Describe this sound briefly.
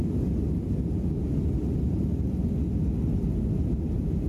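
Airbus A320 jet heard from inside the cabin during takeoff: a loud, steady low rumble of the engines at takeoff power as the airliner runs down the runway, lifts off and climbs.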